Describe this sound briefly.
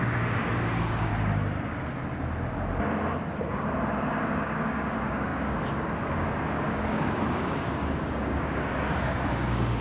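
Road traffic: double-decker bus and car engines running with tyre noise.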